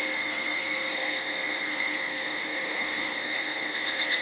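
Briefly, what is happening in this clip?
A chorus of cicadas droning steadily at a high pitch.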